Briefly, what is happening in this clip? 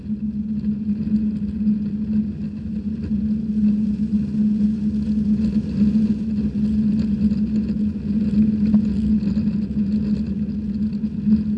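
Steady motor hum at a constant pitch, one low tone with fainter overtones over rough rushing noise.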